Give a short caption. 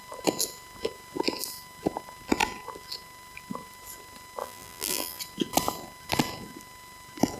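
Husky gnawing on a rawhide-style chew bone.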